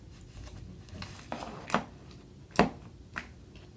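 Thick slime being worked by hand, giving a few short sticky clicks and squishes, the loudest nearly three seconds in.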